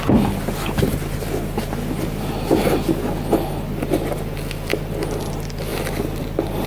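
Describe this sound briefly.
Hands handling and flexing a worn Nike Air Max 90 sneaker: scattered crackles, rubs and taps of the fabric upper and sole.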